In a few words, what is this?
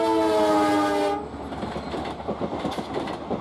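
freight train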